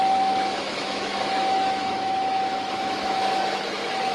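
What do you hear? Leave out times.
Inside the cab of a ChS4T electric locomotive: a steady electrical hum.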